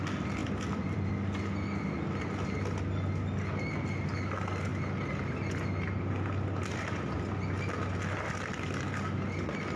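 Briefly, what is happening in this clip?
Industrial animal-carcass shredder running: a steady low hum with a constant higher whine, broken by frequent short cracks and knocks.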